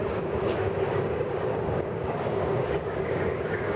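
Steady loud hum and rumble of a 1964 Budd R32 subway train standing at an underground platform with its doors open, its level unchanging.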